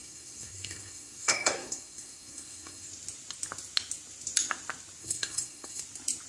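A metal spoon stirring a wet spice paste in a glass bowl: irregular clinks and scrapes of the spoon against the glass, the loudest about a second in. A faint steady sizzle of whole spices frying in oil runs underneath.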